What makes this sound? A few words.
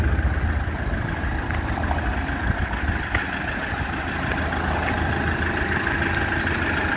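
motorhome engine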